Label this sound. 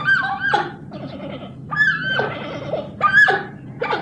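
lion and panda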